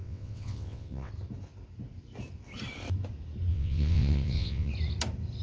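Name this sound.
feeler gauge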